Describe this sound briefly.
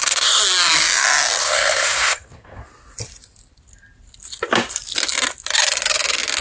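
Clear protective plastic film being peeled off aluminium LED strip housings and their diffusers.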